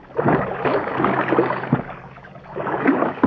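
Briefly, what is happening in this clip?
Rowboat being rowed.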